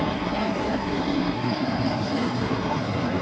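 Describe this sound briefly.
Double-stack intermodal freight cars rolling past at steady speed: a continuous loud rumble and rattle of steel wheels on rail, with a few steady high tones running through it.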